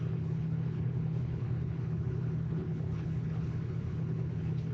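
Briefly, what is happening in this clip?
Steady, loud low drone of a high-speed ferry's engines under way, heard from inside the passenger cabin.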